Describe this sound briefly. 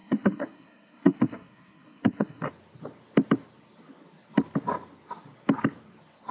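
Computer mouse clicking.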